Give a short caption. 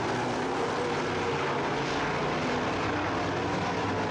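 A pack of dirt late model race cars' V8 engines running at speed together, several engines overlapping and rising and falling in pitch as the cars go round the oval.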